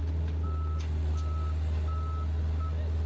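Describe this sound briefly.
A heavy machine's engine running steadily.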